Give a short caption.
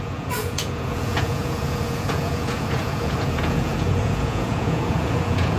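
A fan running with a steady low rumble and a faint hum.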